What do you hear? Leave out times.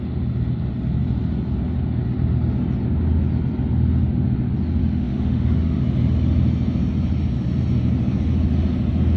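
Pilot boat's engines droning as it passes close at speed.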